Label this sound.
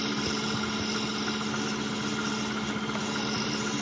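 lathe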